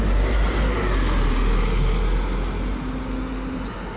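Scania OmniCity double-decker bus's diesel engine accelerating as the bus pulls away from the stop. The low rumble is loud at first and fades as the bus drives off.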